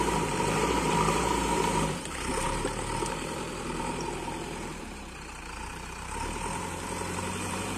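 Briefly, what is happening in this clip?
JCB 3DX backhoe loader's four-cylinder diesel engine running under load as the front bucket pushes and scoops soil, the engine note rising and falling.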